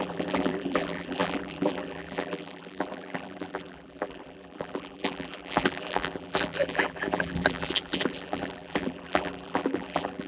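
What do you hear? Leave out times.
Footsteps walking along a hard corridor floor: a run of short, uneven steps.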